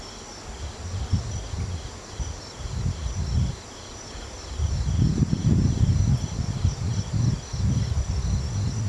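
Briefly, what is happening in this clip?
Night insects chirping in a steady, evenly pulsed chorus.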